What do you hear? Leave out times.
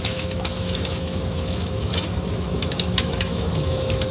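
Automatic car wash running.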